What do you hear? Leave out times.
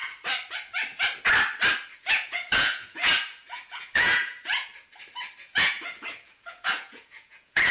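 A silky terrier barking over and over in short, sharp, high yaps, with whining between them, demanding something it wants from the desk.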